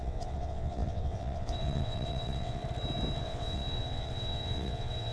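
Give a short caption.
Riding a motor scooter, heard from the rider: steady engine drone and wind rush.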